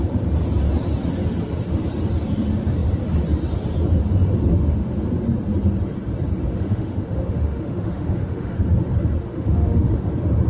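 Steady low rumble of a car driving at highway speed on a wet road, heard from inside the cabin: engine and tyre noise.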